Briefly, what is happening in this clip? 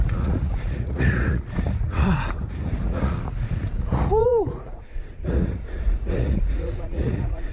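A mountain bike running down a rough dirt trail, wind rushing over the camera's microphone and the bike rattling over the ground in a steady rumble, with a few brief pitched sounds over it.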